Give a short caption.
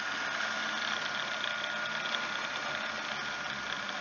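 The 1/3 hp electric motor of a Cuttermaster MG-30 end mill grinder running unloaded with no grinding wheel mounted: a steady motor hum with a thin, steady whine over it.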